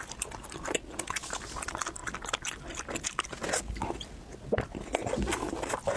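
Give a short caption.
Close-miked mouth eating sounds: biting off and chewing pieces of a long candy stick, a dense, irregular run of sharp, wet clicks and smacks.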